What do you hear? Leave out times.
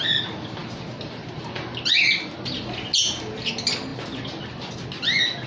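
Budgerigars and ringneck parakeets chirping and calling at their feeders.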